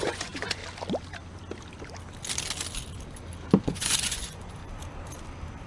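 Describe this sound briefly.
A small fish on the line splashing at the surface beside a kayak as it is landed: scattered splashes.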